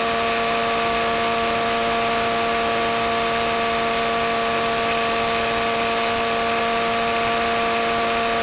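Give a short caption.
Electric motor and propeller of a Skywalker FPV plane running steadily under power, a whine of several tones together.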